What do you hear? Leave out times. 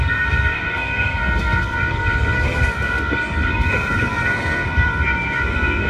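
Freight cars rolling past at close range: a steady low rumble of wheels on rail with a steady high ringing of several tones held over it.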